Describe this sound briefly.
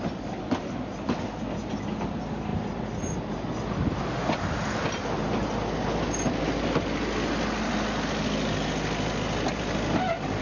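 Narrow-gauge train passing close.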